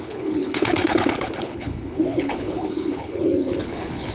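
Domestic pigeons cooing repeatedly, with a short burst of rattling clicks about a second in.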